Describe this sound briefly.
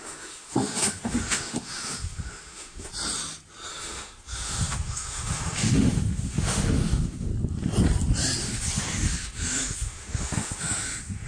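A man's heavy panting and grunts as he scrambles over a pile of rubble, with irregular scrapes and knocks of loose stones and handling noise.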